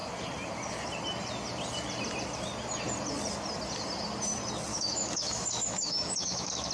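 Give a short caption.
Small songbirds singing in several runs of rapid, high chirps, over a steady low background hum.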